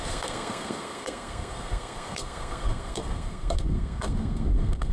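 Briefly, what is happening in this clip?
Pine branches being taken off a small tree.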